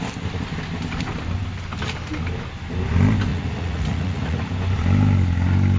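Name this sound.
car engine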